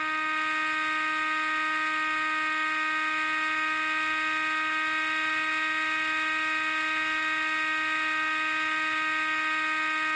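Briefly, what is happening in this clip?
Comet RC FPV plane's motor and propeller running at full throttle, a steady hum with a hiss of rushing air, heard from a camera mounted on the plane.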